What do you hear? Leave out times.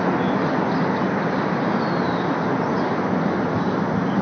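Steady distant vehicle rumble, fading slightly, with a few short bird chirps over it.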